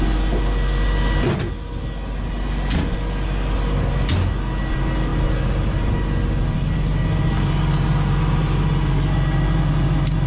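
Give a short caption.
Tow truck engine running steadily at idle.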